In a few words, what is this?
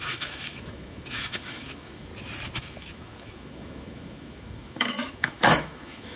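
knife on cutting board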